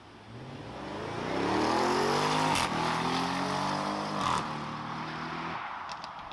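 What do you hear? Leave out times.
Audi RS6 Avant's twin-turbo V8 accelerating hard from low speed, its note climbing.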